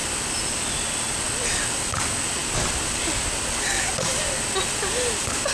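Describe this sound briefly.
Tetherball being hit back and forth by hand.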